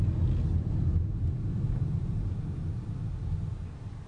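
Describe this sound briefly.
Car interior road noise while driving slowly.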